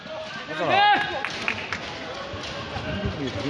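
Sports-hall background with a short raised voice about half a second in, followed by a couple of sharp knocks and low voices around a team huddle.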